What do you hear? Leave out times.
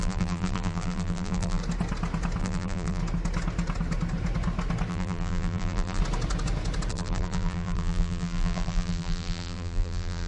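Engines running steadily with a low rumble.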